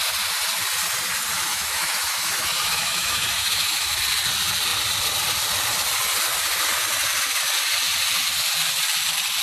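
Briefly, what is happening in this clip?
Old motorised TOMY Thomas the Tank Engine toy running steadily around plastic track, its small electric motor, gears and wheels giving a continuous, even, hissing whir while it hauls its coaches.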